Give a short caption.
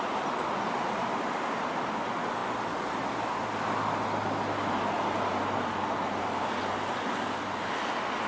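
Firefly ATR 72 turboprop's two Pratt & Whitney PW127 engines and propellers running loudly at high power as the aircraft moves along the runway, a steady noise with a low hum.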